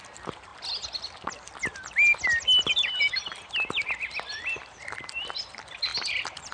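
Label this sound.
birds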